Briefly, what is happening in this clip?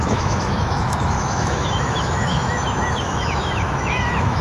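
A cat meowing.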